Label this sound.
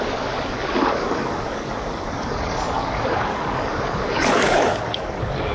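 waves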